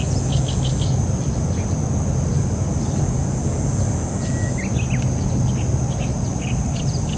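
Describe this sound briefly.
Outdoor summer ambience: a steady high-pitched insect trill, with scattered short bird chirps now and then and a faint low hum underneath.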